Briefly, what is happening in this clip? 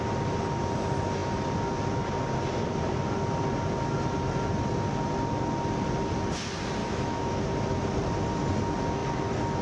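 Magnesium wire treatment of molten iron making a loud, steady roar as the magnesium reacts and flares in the ladle, over a steady whine.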